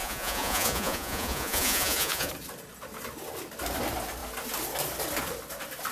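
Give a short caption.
A flock of Saxon fancy pigeons (Saxon Lapwing and Saxon double-crested Shield pigeons) cooing in a small loft.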